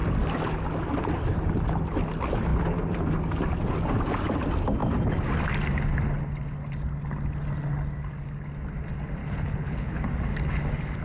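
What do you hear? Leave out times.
Kayak paddling on harbour water: water splashing and lapping close to the microphone, with wind noise and a low steady hum underneath.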